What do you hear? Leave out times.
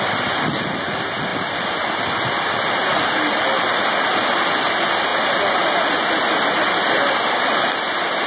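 A small artificial waterfall splashing steadily over rocks: an even, unbroken rush of water.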